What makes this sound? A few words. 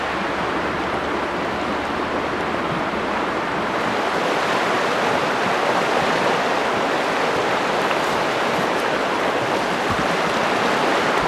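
river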